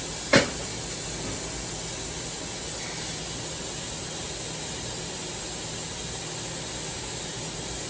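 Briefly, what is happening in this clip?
Steady hiss, with a few scattered knocks and clatters of cookware.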